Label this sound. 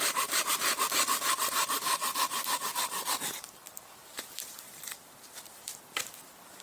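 hand saw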